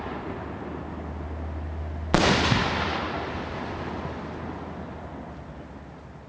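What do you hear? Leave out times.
Aerial fireworks shells bursting.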